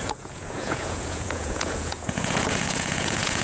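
An airsoft electric gun firing one full-auto burst of rapid, evenly spaced shots, lasting about a second and a half and starting about two seconds in. A few single clicks and knocks come before it.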